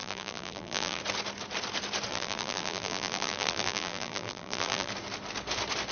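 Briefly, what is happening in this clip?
Rapid, dense scraping and clicking as sifted flour and cocoa are folded into whipped egg batter in a stainless steel bowl: the spatula works against the bowl and the paper the flour is poured from rustles. A steady low hum runs underneath.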